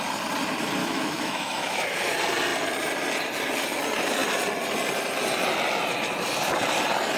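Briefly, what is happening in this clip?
Gas roofing torch burning with a steady roar while heating torch-on bitumen felt. Its flame is heating slowly, which the worker puts down to the gas cylinder being nearly empty.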